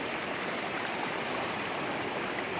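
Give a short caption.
Rain-swollen, muddy river in a small flood after a downpour, its fast water rushing steadily and evenly.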